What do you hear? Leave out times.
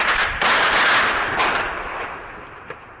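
Gunfire in a built-up street, echoing off the buildings.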